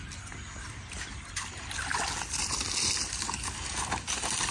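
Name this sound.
water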